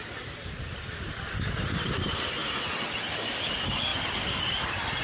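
1/10-scale electric off-road RC cars racing: a high-pitched whine from their motors and drivetrains that grows stronger from about two seconds in, over a low rumble of wind on the microphone.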